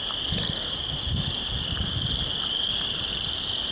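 A steady, high-pitched chorus of calling frogs. It runs evenly throughout, with some low rumbling in the first half.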